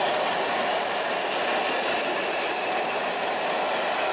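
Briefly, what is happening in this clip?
Container flat wagons of a freight train rolling past at speed close by: a loud, steady noise of steel wheels running on the rails that doesn't let up.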